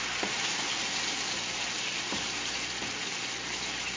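Sliced sausage in barbecue sauce sizzling in a frying pan, a steady hiss, with a couple of faint taps as a silicone spatula stirs it.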